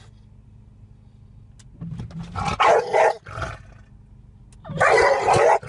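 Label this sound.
animal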